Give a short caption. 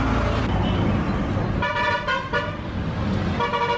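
Street traffic noise with vehicle horns honking several times.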